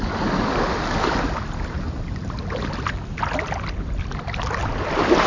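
Small waves washing onto a sandy shoreline, swelling about a second in and again near the end.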